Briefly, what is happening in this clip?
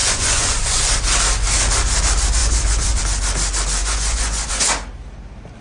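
Rapid, repeated scratching strokes over a steady low rumble.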